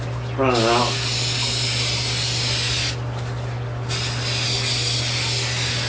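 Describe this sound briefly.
Aerosol spray-paint can hissing in long passes over a car hood, cut by short pauses between passes, over the steady low hum of an air mover.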